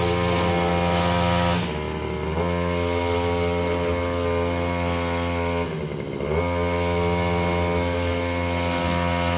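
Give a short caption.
Sumo backpack brush cutter's two-stroke engine running at high revs while trimming grass.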